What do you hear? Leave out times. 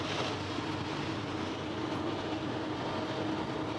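A vehicle running steadily: an even, unbroken drone with no change in pace.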